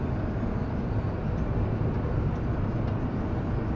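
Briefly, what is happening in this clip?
Tractor engine running steadily under load while pulling a John Deere round baler that picks up hay, heard from inside the cab as a continuous drone with machine hum.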